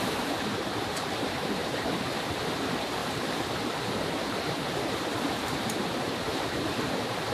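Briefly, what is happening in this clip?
Rushing water of a rocky jungle stream cascading over boulders, a steady rush.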